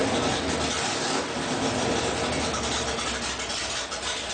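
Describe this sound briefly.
Race engine of an IMCA dirt modified running on its first fire after a build, holding a steady fast idle.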